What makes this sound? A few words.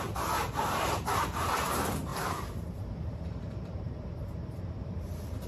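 wallpaper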